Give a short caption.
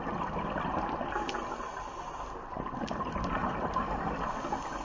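Scuba diver breathing through a regulator underwater.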